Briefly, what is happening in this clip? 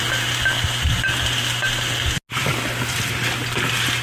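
Sliced onions frying in oil with a steady sizzle, stirred with a black spoon that knocks and scrapes against the pan several times.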